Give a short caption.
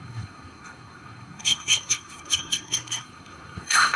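A small steel bowl tapped to shake out asafoetida powder.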